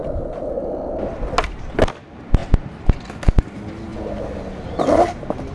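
Skateboard wheels rolling on concrete, then a run of sharp, very loud clacks of the board about two to three and a half seconds in, with a short scrape near the five-second mark.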